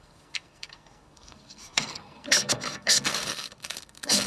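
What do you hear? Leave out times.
Ferro rod scraped with a striker in two bursts of quick, sharp strokes, throwing sparks onto curled wood shavings to light them, with a few light clicks before and after.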